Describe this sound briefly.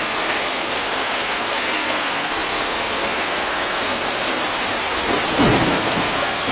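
Heavy rain pouring steadily.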